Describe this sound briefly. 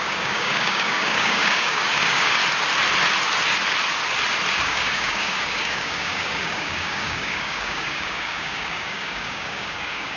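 OO gauge model train with tank wagons running past on the track: a steady hissing rattle of wheels on the rails that swells as the train goes by, eases off.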